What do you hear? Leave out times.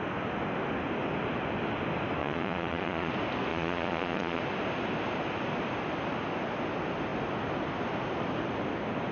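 Ocean surf on a sandy beach, a steady, unbroken rush of noise with some wind.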